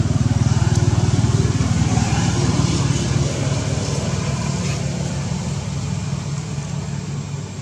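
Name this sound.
motor vehicle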